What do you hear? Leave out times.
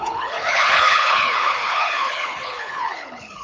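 A crowd of schoolchildren shouting and cheering together in a large hall.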